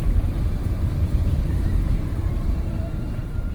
淡水區新生里, New Taipei City - Sitting on the river bank
Sitting on the river bank, Ambient sound, Footsteps